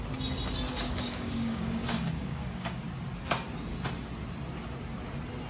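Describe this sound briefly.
Handling noise inside an opened inkjet printer: about half a dozen sharp plastic clicks and taps as ink tubes and clips are fitted.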